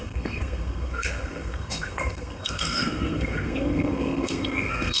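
A few scattered light clicks and clinks, with a louder one near the end.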